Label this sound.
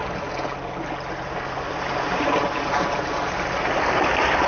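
water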